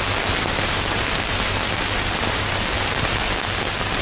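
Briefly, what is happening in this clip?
Steady hiss and crackle of a worn archival film soundtrack, with scattered pops and a low hum.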